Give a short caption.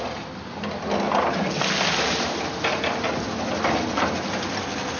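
Building-site work noise at a house being re-blocked.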